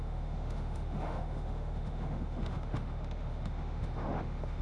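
Steady low hum of a running outdoor air-conditioning unit, with a few light clicks and knocks over it.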